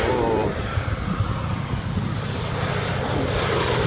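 Single-engine floatplane flying in low overhead, its propeller engine droning steadily and growing louder near the end as it closes in.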